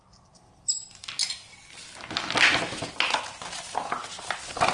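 A protective plastic sheet and a book's dust jacket rustling and crinkling as they are handled and folded, in irregular bursts starting about half a second in, loudest near the middle and again near the end.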